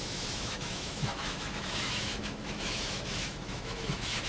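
Paper towel rubbing and wiping wet wood stain on the mahogany trim of a wooden wheelhouse, in repeated uneven hissing strokes.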